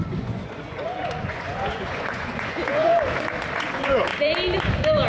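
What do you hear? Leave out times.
Crowd applauding, with scattered cheers and voices among the clapping.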